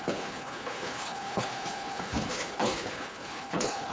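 Light handling clicks and knocks as a hand-held timing light is worked around the engine bay, about four over a few seconds, the later ones with a dull thud. A faint steady whine sits underneath.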